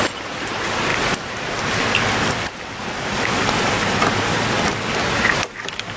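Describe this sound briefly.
Steady rain falling on the wet street, with faint clicks and jingles of keys being worked at a door lock.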